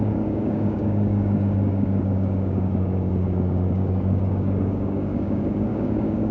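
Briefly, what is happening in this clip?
Kawasaki Z800 inline-four through its Akrapovic exhaust, heard from on the bike. It runs at a steady cruise.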